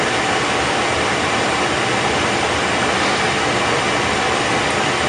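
Steady, faint, even hiss of room tone with nothing standing out.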